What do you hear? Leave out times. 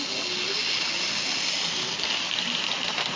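HO-scale model train running on the track close to the microphone: a steady high hiss from its motor and wheels that grows louder.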